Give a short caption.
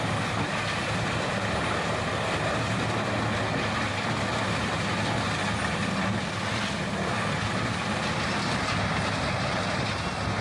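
Vermeer HG4000 horizontal grinder running under load, its diesel engine and hammermill grinding waste wood: a steady, dense mechanical noise that holds at an even level.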